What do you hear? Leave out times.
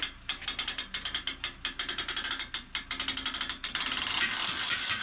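Ratchet of a boat trailer's hand winch clicking.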